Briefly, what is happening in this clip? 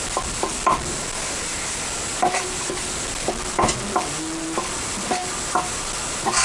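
Wooden butter paddles (Scotch hands) patting and knocking against a mound of freshly churned butter and the board beneath it as the butter is shaped: irregular sharp wooden taps, sometimes in quick pairs, with short pauses between.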